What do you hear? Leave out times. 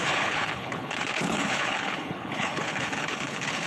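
Aerial fireworks shells bursting with a string of sharp bangs.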